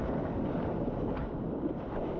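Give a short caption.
Steady, loud rush of wind buffeting a GoPro's microphone and whitewater churning around a surfboard as it rides a wave, with scattered small ticks.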